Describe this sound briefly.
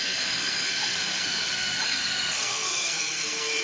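Power tools at work: a few sharp clicks.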